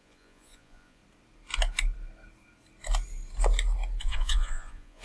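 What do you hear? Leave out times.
Typing on a computer keyboard.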